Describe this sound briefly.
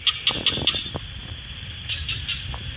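A steady, high-pitched chorus of insects chirring in the swamp vegetation.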